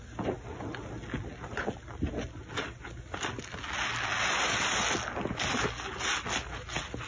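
Soaked yellow soap being squeezed and worked by rubber-gloved hands in a basin of foamy water: wet squelching and sloshing, with two louder swells of hissing lather about halfway through and near the end.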